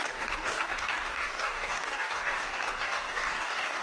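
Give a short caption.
Audience applauding.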